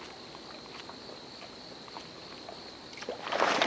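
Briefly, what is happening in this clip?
Calm lake ambience with a steady high whine, two short runs of bird chirps and faint scattered ticks.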